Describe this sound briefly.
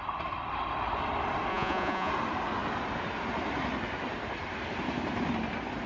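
Duronto express train hauled by a WAP4 electric locomotive passing at speed.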